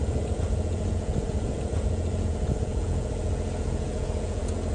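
A boat's engine running steadily under way: an even hum over a rough low rumble.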